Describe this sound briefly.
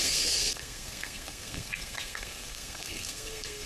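Natural outdoor ambience from trail cameras in three sections.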